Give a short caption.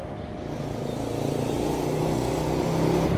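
Motorcycle engines passing over a railway level crossing.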